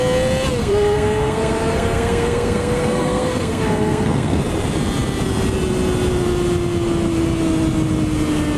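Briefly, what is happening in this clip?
Yamaha YZF-R6's 599 cc inline-four engine accelerating hard high in its rev range, around 14,000 rpm where its power sits.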